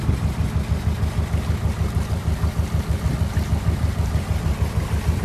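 Small river tour boat's engine running steadily, a low, evenly pulsing hum heard from on board.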